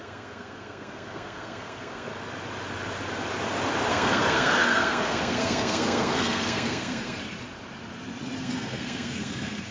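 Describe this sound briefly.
A passenger train drawn by two DB class 218 diesel-hydraulic locomotives passes.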